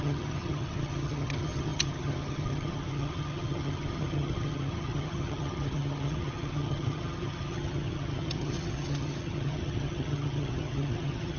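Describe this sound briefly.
Steady low hum of background machinery.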